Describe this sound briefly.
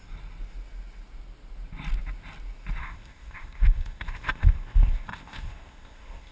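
Downhill mountain bike rattling and clattering over a rough dirt trail, with sharp knocks from bumps and a low buffeting wind rumble on the microphone.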